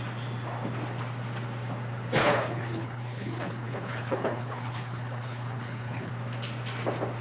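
Steady low electrical hum of the room's sound system, broken by one loud short thump about two seconds in and a few fainter knocks afterwards.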